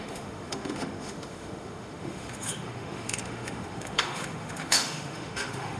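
Metal clinks and knocks as a large steel circular saw blade and its clamping flange are fitted onto the arbor of a saw blade grinding machine, with two sharper metallic knocks a little past halfway.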